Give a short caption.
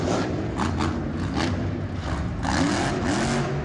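Monster truck's supercharged V8 engine revving hard, its pitch climbing and falling again and again as the truck accelerates and lifts off across the dirt.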